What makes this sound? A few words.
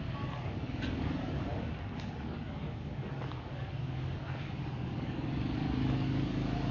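engine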